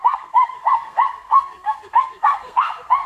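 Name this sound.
animal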